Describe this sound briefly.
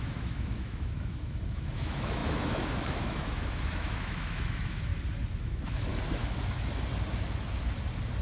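Sea waves washing onto a pebble beach.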